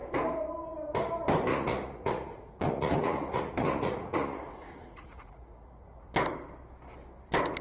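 Paintball markers firing: scattered sharp pops, singly and in quick pairs, each echoing in a large hollow building.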